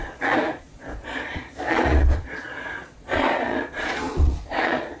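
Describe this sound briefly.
A woman breathing hard in short, gasping breaths from the exertion of squat jumps.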